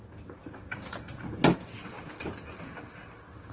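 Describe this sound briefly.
Kittens moving about on wooden decking and enclosure fittings: a few scattered light knocks and scuffs.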